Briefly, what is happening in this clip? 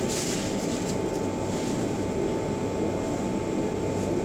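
A steady machine hum with a constant tone runs throughout.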